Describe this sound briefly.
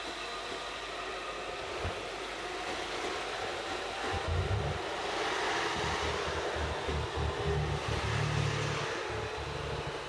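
HB-E210 series hybrid diesel-electric multiple unit pulling away from a station platform: its running noise builds steadily with a faint rising whine as it accelerates, loudest as the cars pass, with a run of low knocks from the wheels as the train goes by.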